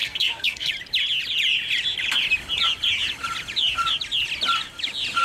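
A large colony of purple martins chirping and chattering, many rapid short falling notes overlapping without pause. About halfway in, a short even note starts repeating a little under twice a second.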